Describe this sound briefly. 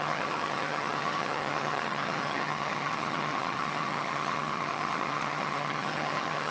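Fire engine running steadily, with an unchanging high whine over the engine noise.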